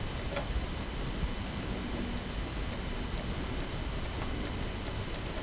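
Steady hiss and electrical hum of the recording microphone, with faint short ticks recurring about two to three times a second.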